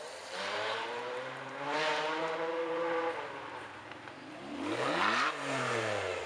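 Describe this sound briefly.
Ferrari 599 GTO's V12 accelerating hard, its engine note climbing again and again as it shifts up through the gears.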